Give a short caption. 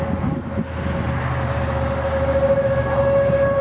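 Outdoor tornado warning siren sounding one steady tone, rising and falling a little in loudness, over a low rumble of wind.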